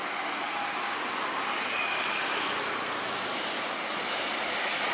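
Road traffic passing close by: a dump truck, motorcycles and buses, their engines and tyres heard as a steady hiss that grows louder near the end.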